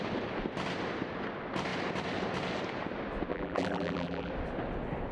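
Gunfire: several sharp shots at irregular intervals, each followed by a ringing echo, over a continuous noisy din.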